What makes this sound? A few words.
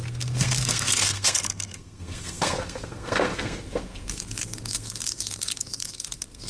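plastic wrapping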